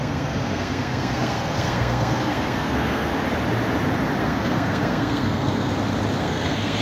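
Steady city background noise: a low hum of distant traffic with a faint rush of wind on the microphone.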